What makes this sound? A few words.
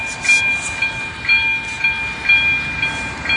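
level crossing bell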